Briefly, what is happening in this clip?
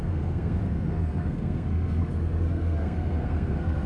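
Steady low rumble of a ČKD KT8D5R.N2P articulated tram running along the track, heard from inside the passenger cabin.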